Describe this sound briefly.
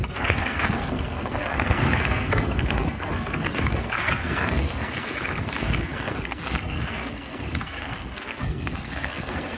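Wind buffeting the microphone and mountain-bike tyres rolling fast over a dirt trail, with knocks and rattles from the bike over bumps.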